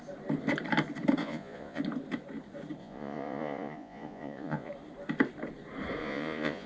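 Scattered light clicks and scrapes of an airsoft rifle's plastic stock and its small battery cover being handled and pushed into place, with the cover not yet sitting flush.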